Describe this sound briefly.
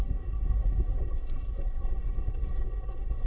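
Steady low rumble of a car driving slowly along an unpaved gravel road, heard from inside the cabin.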